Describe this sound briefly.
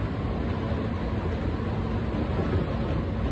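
Tokyu 8500-series electric train running at speed, heard from inside the car: a steady rumble of wheels on rails and traction motors.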